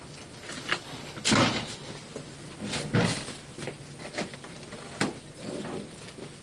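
Handling sounds of a wound dressing being changed: soft rustles with a few short knocks, two louder ones about one and two and a half seconds in, as gauze is worked off a leg wound with metal forceps.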